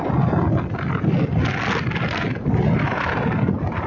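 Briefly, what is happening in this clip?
Wind rushing over the microphone of a camera riding on a moving motorcycle, a loud noise that swells and eases in gusts.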